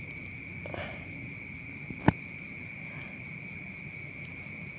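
Steady, faint high-pitched ringing background noise, with one sharp click a little over two seconds in.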